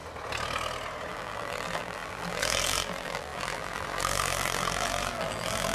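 MTZ-82 tractor's four-cylinder diesel engine running under load, its sound swelling louder in surges about two and a half seconds in and again through the second half.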